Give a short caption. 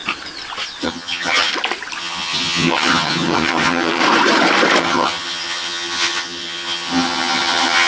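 African elephants drinking from a swimming pool: water drawn up the trunks and emptied into their mouths.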